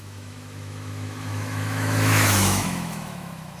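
A motor vehicle driving past close by on the road: its engine hum and tyre noise build to a peak a little over two seconds in, then the pitch drops as it passes and the sound fades away.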